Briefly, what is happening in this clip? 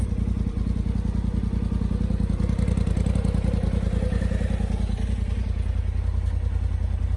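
2018 Polaris RZR XP Turbo's turbocharged twin-cylinder engine idling steadily, a loud continuous low thrum with no revving.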